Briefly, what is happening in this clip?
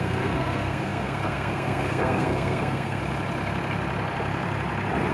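Tractor-driven Dashmesh paddy thresher running steadily, its drum and blower powered by the New Holland tractor's diesel engine working under load, as bundles of rice straw are fed in.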